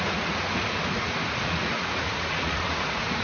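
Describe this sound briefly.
Model diesel locomotive and its passenger coaches running past on the layout's track, a steady running rumble with no breaks.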